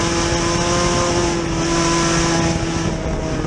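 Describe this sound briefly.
Engine of a four-cylinder Hornet-class dirt track race car heard from inside the cockpit, running hard at steady high revs.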